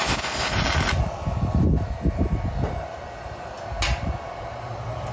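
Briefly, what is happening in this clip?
Stick-welding arc from a small portable inverter welder burning a 6013 rod at about 110 amps, crackling and sizzling.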